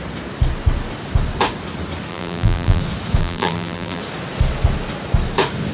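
Steady rain ambience over a slow drum beat: low kick-drum thumps in a repeating pattern, with a sharper snare-like hit about every two seconds.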